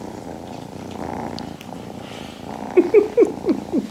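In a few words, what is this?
kitten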